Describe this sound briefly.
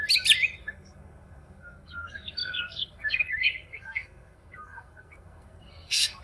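Male Jerdon's leafbird giving its breeding call.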